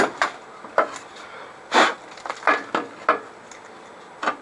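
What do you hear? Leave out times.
Irregular knocks and clinks of metal and wood being handled at a drill press, about eight separate hits with quiet gaps between them; no motor is running.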